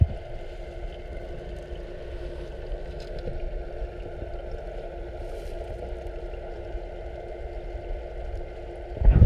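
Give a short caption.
Underwater sound heard through a GoPro housing on a scuba diver's head.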